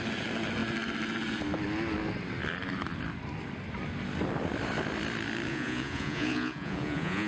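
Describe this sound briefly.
Motocross bike engines racing around a dirt track, revving up and falling off again and again as riders accelerate, shift and clear jumps.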